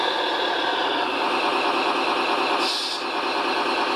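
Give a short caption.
Radio-controlled model crane and concrete mixer truck running: a steady whine of small motors and gears, its pitch dipping and recovering a few times.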